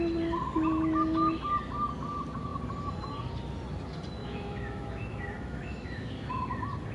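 Several birds chirping and calling, with a quick run of repeated whistled notes about half a second in, over steady outdoor background noise.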